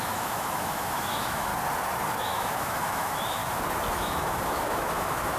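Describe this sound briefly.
Woodland birdsong over a steady rushing background.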